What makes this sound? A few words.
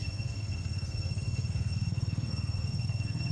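insect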